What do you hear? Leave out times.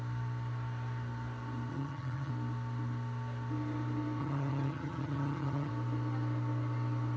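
Samsung top-load washing machine running a step of its Smart Install test mode.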